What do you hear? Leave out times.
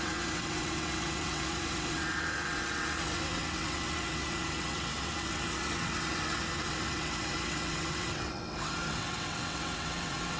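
Star SR-32J CNC Swiss-type lathe machining bar stock under flood coolant: a steady machine whine over the hiss of coolant spray.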